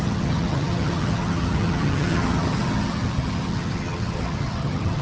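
Car engine and road noise, a steady low hum while driving.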